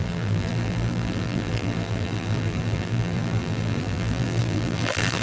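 A golf iron striking a ball on a range: one sharp click about four and a half seconds in, the loudest thing heard. The contact is clean rather than fat.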